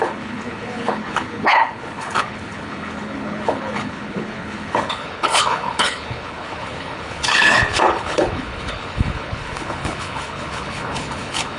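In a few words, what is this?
knife chopping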